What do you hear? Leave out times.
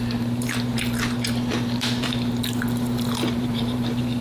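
Close-miked chewing and crunching of homemade seafood Alfredo nachos: irregular small crunches and mouth clicks.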